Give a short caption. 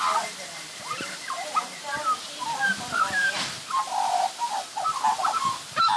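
Young Australian magpie singing: a long, rambling run of short warbling notes that jump up and down in pitch, with barely a pause.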